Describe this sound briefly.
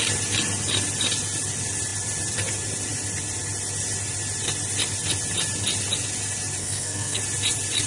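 Knife cutting a vegetable held in the hand.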